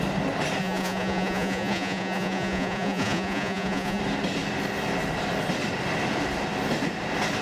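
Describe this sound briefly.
Diesel railcar running, heard from inside the cab: a steady engine hum with scattered clicks and rattles.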